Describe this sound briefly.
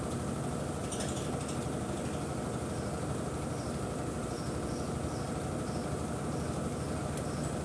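Electrolux Turbo 15 kg top-loading washing machine on its spin cycle, the basket spinning at speed with a steady motor hum and whir.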